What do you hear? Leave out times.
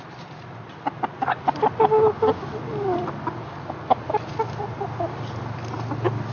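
Cochin and Silkie bantam chickens clucking softly up close.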